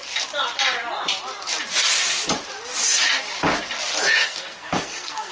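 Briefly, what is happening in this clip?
Heavy one-arm dumbbell rows.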